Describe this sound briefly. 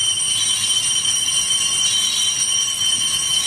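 Altar bells (a hand-held cluster of sanctus bells) shaken continuously for the Benediction, when the priest blesses the people with the monstrance holding the Blessed Sacrament.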